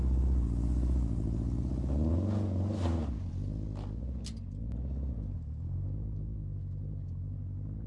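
Lifted Subaru Outback's engine and exhaust under load as it drives up a dirt hill, the revs rising a couple of seconds in, with a few sharp ticks around three to four seconds in. The sound cuts off abruptly near the end.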